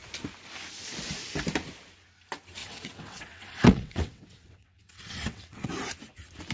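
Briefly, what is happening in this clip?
Crumpled packing paper rustling and crinkling as cardboard boxes are unpacked, with several sharp knocks of the boxes being handled and packing tape being cut and torn.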